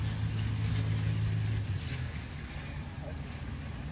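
A motor vehicle engine humming steadily over the hiss of tyres on a wet road; the hum weakens about halfway through.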